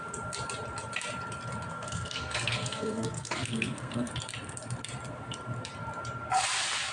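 Cumin seeds crackling and popping in hot oil in a frying pan. About six and a half seconds in, chopped garlic and green chilli drop into the oil and a loud steady sizzle starts at once.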